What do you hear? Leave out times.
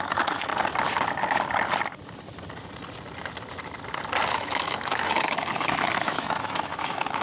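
Rustling and crackling of grass and dry dirt as toy trucks are pushed through them, with a faint low hum underneath.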